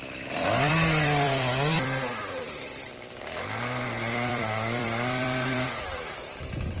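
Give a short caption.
Gasoline chainsaw revving and cutting through maple limbs, its engine pitch climbing and falling several times as it bites into the wood.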